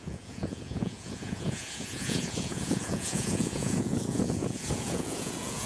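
Model jet turbine on an RC Eurofighter Typhoon coming in low on its landing approach. Its high whine and hiss build as it nears and pass about three and a half seconds in, then the tone falls slowly in pitch as it moves away. Heavy wind noise on the microphone rumbles underneath.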